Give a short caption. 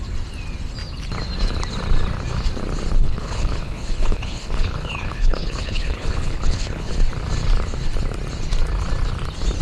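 Domestic cat purring close to the microphone: a continuous low rumble that pulses in and out.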